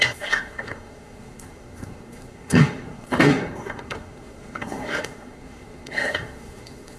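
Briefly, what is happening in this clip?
Irregular sharp metal clinks and knocks from a small rack-and-pinion arbor press and a brass hose-end fitting being handled and pressed, as a 3D-printed plastic grip is pushed onto the fitting.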